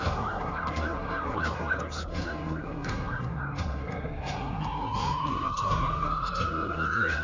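Fire engine siren: a fast yelp of about four sweeps a second that switches about four seconds in to a slow wail, rising in pitch and starting to fall near the end as the truck goes by.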